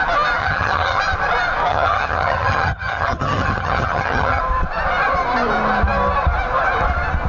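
A large flock of geese flying overhead, many birds honking at once in a dense, continuous chorus.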